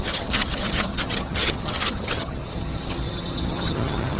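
Short scrapes and rustles from handling a paper-wrapped crepe and a metal ice cream scoop, bunched in the first half, over steady street background noise.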